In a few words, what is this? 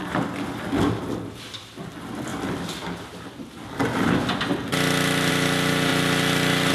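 pressure washer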